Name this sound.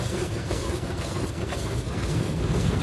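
car wash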